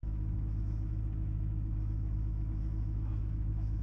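Sailboat's inboard diesel engine running steadily under way, a low even drone, as the yacht motors in a windless calm. The sound cuts out completely for a moment just after the start.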